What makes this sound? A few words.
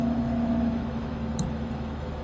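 computer mouse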